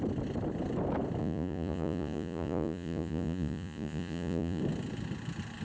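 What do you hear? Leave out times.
Twin General Electric F404 jet engines of a McDonnell Douglas F-18 Hornet running at ground idle.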